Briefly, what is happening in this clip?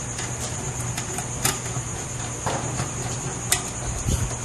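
A magnetic screwdriver driving motherboard screws into a steel PC case.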